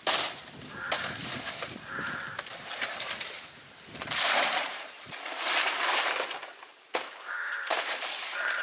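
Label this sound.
fire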